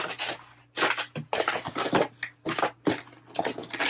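Packing paper crinkling and rustling in irregular bursts as hands dig through a subscription box.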